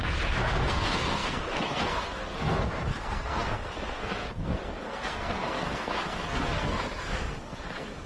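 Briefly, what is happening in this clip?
Wind buffeting an action camera's microphone together with skis scraping and hissing over packed snow on a fast descent.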